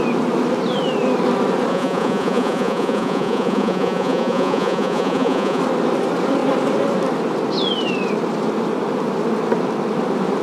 Tamahunga, New Zealand - wild bees of Tamahunga
wild bees in the New Zealand bush, a busy hive within a tree hollow about 6 metres up.
Big Omaha, New Zealand, 1 June, 10:00